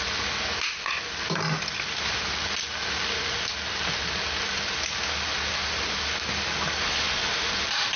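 Metal garlic press clicking and clinking against a stainless steel pot as two garlic cloves are squeezed in: a few sharp clicks early, scattered single ones, and a cluster near the end, over a steady faint sizzle from the pot on the stove.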